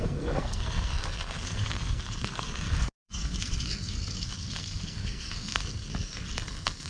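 Wood fire crackling with many sharp pops, with a light hiss of food sizzling and steaming on the aluminium grill plate and mess tin above it. The sound breaks off for a moment about three seconds in.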